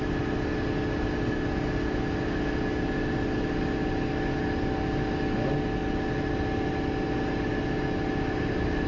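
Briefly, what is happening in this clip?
Steady machine hum holding several fixed tones, unchanging throughout.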